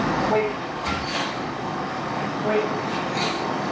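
Kennel-room ambience: steady background noise with a few brief clinks or rattles and short squeaks among a row of plastic dog crates.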